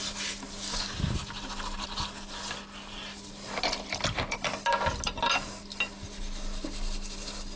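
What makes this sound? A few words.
pouring water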